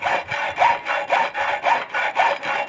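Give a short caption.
Hand hacksaw cutting through a metal tube held in a vise.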